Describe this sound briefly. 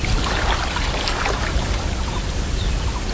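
Riverside outdoor ambience: wind rumbling low on the microphone.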